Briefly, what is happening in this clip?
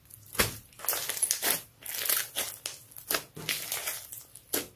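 Glossy slime mixed with foam beads being squeezed, stretched and folded by hand: dense sticky crackling and popping clicks, broken by a few brief quieter pauses.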